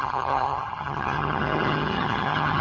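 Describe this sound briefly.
A car's tyres screech steadily as it spins them on the pavement in a street-takeover burnout, its engine revving hard.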